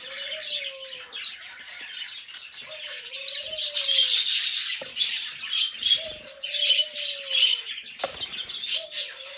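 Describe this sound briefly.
Domestic canaries chirping and twittering steadily, with sharp clicks among the calls.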